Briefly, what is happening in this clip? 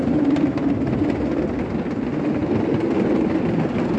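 Skateboard wheels rolling over a wooden plank boardwalk: a steady, loud rolling rumble with a fine clatter as the wheels cross the plank joints.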